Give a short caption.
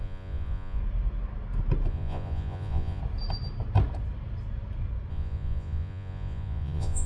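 Small clicks and taps of a precision screwdriver and fingertips working screws and parts into an opened smartphone's frame.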